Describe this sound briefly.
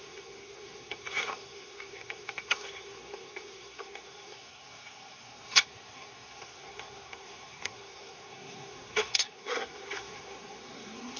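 Small scattered clicks and taps of metal tweezers against a laptop memory module's circuit board as it is handled.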